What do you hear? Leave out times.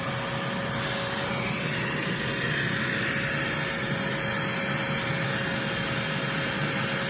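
Portable carpet extractor running steadily, its vacuum motor giving a constant whine under the rush of suction as it draws shampoo water out of the car's floor carpet.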